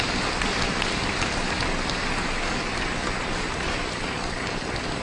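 Steady, even hiss-like noise with a few faint ticks, like rain or a distant crowd, holding at one level throughout.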